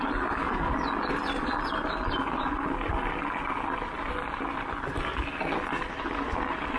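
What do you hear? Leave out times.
Bicycle tyres rolling over loose gravel, a steady crunching crackle.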